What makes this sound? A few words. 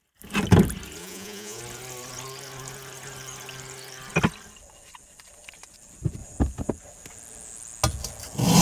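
belt grinder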